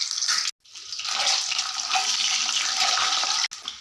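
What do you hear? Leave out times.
Peeled boiled eggs dropped into hot oil in a kadai: a loud sizzle and spatter that eases off as they fry.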